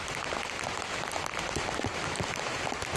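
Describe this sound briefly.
Heavy rain falling steadily on dense vegetation and ground, a thick patter of countless drops.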